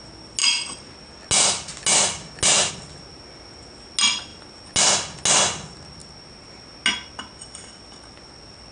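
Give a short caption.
Hand hammer striking a steel punch into a brass bar on an anvil: sharp ringing blows, often two or three in quick succession with pauses between.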